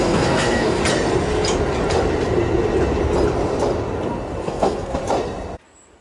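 Tail end of a freight train of covered hopper wagons rolling past: a dense wheel rumble with irregular clatter of wheels over the rail joints. It fades as the last wagon goes by, then cuts off abruptly about five and a half seconds in.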